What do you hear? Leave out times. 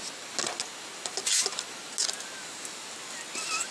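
Newborn puppies giving faint, short rising-and-falling squeaks.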